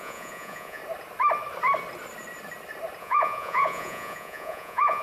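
A bird calling: six short calls that fall in pitch, given in three pairs about two seconds apart.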